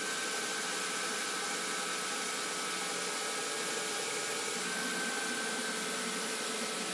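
Hercus PC200 lathe running at 1400 rpm while a cross-hole countersink cuts a deep countersink into a free-cutting steel bush: a steady hiss with a few faint steady tones, which stop just before the end.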